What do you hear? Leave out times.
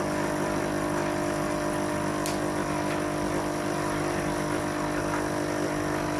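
Nescafé Dolce Gusto Genio S capsule machine's pump running with a steady hum as it dispenses into the cup.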